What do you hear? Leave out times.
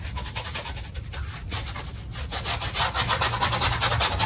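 Paintbrush scrubbing acrylic paint onto a canvas in rapid, repeated strokes.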